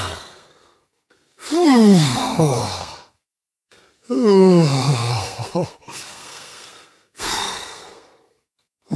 AS012949 relief
voice of user AS012949
comfort, solace, relief, male, human, man, vocal, voice, wordless, consolation, cheer